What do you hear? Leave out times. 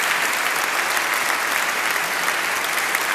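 Audience applauding steadily.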